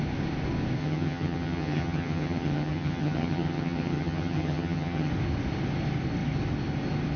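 Cabin noise inside a Boeing 787-10 while it taxis: a steady low rumble from the engines at taxi power, the wheels rolling on the taxiway and the cabin air, with a faint high whine.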